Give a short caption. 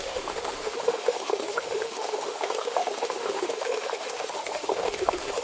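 Small shallow creek trickling steadily, a constant wash of flowing water dotted with many fine drips and ticks.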